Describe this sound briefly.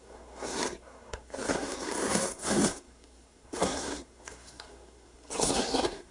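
A raw river oyster slurped off its half shell in several wet sucking bursts.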